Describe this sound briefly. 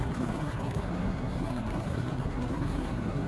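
Steady hiss with a low hum underneath, unchanging throughout: background noise from an open microphone.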